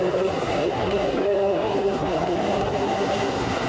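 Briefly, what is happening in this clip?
Kintetsu 3200 series electric train with its early Mitsubishi GTO-VVVF inverter, which gives out a whine of several tones at once over the running noise of the train.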